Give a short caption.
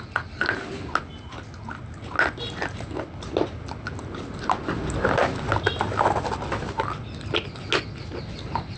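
Close-up biting and crunching.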